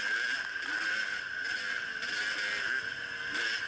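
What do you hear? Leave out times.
The onboard 2010 Husqvarna WR300 two-stroke dirt bike engine revving up and down as it is ridden along a bumpy dirt trail. Occasional sharp knocks come from the bike hitting bumps.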